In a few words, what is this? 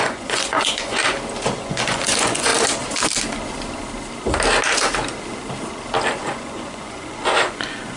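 plastic parts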